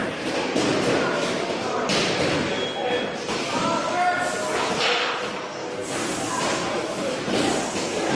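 Busy gym background: indistinct voices with several sharp thuds from weights.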